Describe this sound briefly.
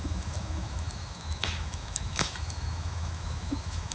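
LT Wright Bushcrafter HC knife's spear-point tip carving a hole in a piece of wet, sappy wood. It makes five sharp clicks and snaps at uneven intervals as the blade bites and cuts.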